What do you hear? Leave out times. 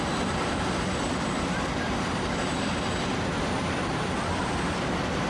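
Steady running noise of a distant New York City Subway train moving along an elevated viaduct, blended with city traffic noise.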